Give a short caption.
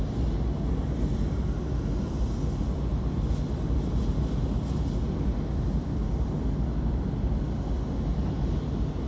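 Steady low drone of a large car carrier ship's engine running as the ship passes close, with a hiss over it and a few brief crackles in the upper range.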